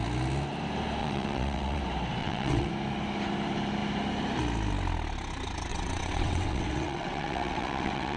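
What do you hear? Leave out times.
Mahindra Yuvo 415 DI tractor's four-cylinder diesel engine revving up and falling back in repeated surges under heavy load, as the tractor, stuck in mud, strains to pull itself and its trolley out.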